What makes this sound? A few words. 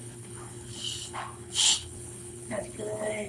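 air leak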